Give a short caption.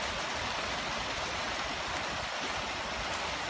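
Light steady rain falling on foliage, grass and pavement: an even, unbroken hiss.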